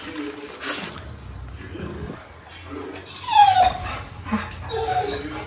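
A dog whines once about three and a half seconds in, a short cry falling in pitch, which the owner puts down to jealousy.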